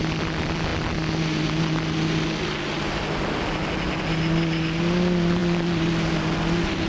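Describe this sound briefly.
RC airplane's motor and propeller humming steadily, heard from the onboard camera, with wind rushing over the microphone.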